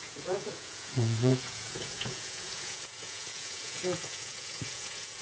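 Small tugun whitefish sizzling in hot oil in a frying pan: a steady hiss.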